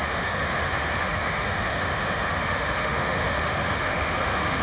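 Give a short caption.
John Deere S780i combine harvester running while harvesting: a steady drone from its engine and threshing machinery that grows slowly louder as the machine draws nearer.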